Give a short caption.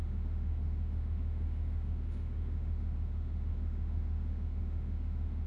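KiHa 40 diesel railcar engine idling with a steady low hum, heard from inside the car.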